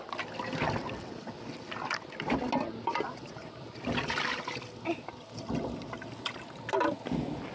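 Irregular knocks and clatters of things being handled, a few sharp ones standing out in the second half.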